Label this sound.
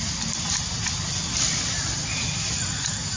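leaf litter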